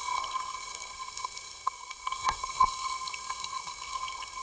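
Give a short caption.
Scuba diver breathing through a regulator underwater.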